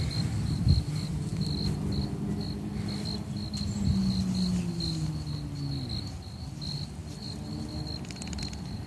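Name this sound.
cricket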